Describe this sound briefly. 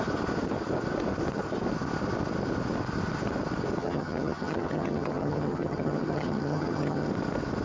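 Steady rushing wind noise on the microphone, with a faint high whine running through it.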